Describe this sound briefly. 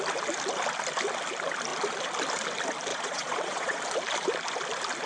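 Shallow rocky stream running over and between boulders close to the microphone: a steady rush of water with many small splashes and trickles.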